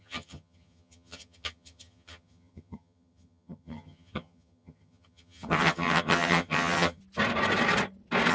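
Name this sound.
scraping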